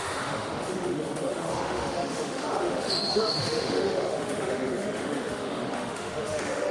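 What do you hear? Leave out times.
Table tennis balls clicking off bats and tables, irregular and overlapping from several games at once, over a steady murmur of voices in a large sports hall.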